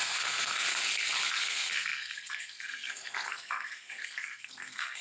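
Whole spices (bay leaves and cinnamon sticks) sizzling in hot mustard oil in a kadai. The sizzle is loud at first, then dies down after about two seconds to a lighter crackle.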